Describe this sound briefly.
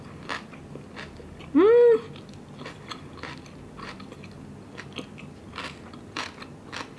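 Close-up chewing of a big mouthful of kimbap topped with a piece of kimchi: many small wet clicks and soft crunches.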